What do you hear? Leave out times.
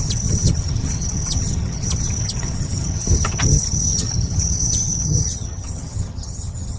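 Insects trill in a steady high, unbroken drone, crickets or the like.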